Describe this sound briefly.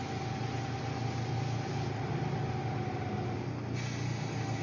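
Barracuda MFU 40-50 mobile foam unit's pump running steadily with a low hum and a steady whine, while the foam nozzle's hiss comes and goes several times as it is opened and closed on the car fire.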